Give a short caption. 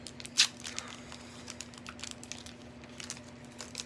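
Foil Pokémon booster pack wrapper being crinkled and torn open by hand: a run of small sharp crackles.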